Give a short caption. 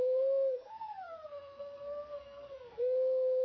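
Border terrier howling: a long run of howls, most sliding down in pitch from a higher start, with short louder notes and brief pauses between them.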